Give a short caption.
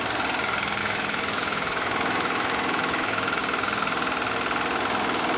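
Pneumatic impact wrench hammering on a stubborn front-suspension bolt in two long bursts.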